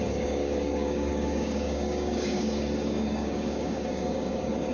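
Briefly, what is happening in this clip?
Rietschle vacuum pump of a VC999 K6 chamber vacuum packaging machine running, pumping down the chamber with the lid closed.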